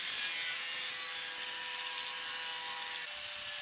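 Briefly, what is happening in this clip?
Angle grinder cutting into the steel shell of a heating expansion vessel.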